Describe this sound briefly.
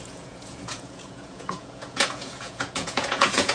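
Wooden spoon stirring soft, sticky bread dough in a glass bowl.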